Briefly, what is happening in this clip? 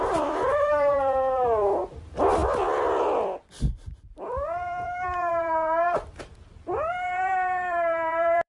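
A cat yowling.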